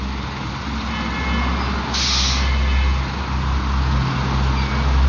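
City bus engine running in street traffic, a steady low drone, with a short hiss of air brakes about one and a half seconds in.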